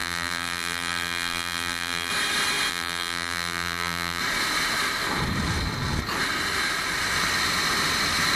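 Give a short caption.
Wind rushing over the microphone with a Lifan KPR150 motorcycle's single-cylinder engine running at high speed.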